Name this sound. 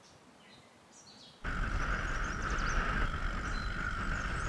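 outboard motor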